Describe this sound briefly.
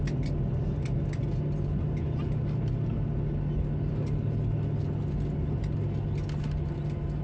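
Cabin noise of a Boeing 737-800 rolling on the ground just after landing: a steady low hum of engines and wheels, with many short sharp rattles and knocks through the cabin.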